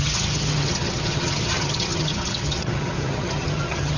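Paneer cubes deep-frying in hot oil, sizzling steadily with scattered small crackles.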